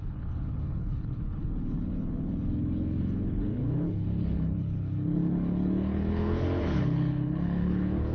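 Dodge Charger R/T's 5.7 Hemi V8 exhaust, heard from inside the cabin, accelerating hard with the active exhaust valve held open in track mode. The pitch climbs, drops back at an upshift about three and a half seconds in, climbs again, and drops at a second upshift about six and a half seconds in.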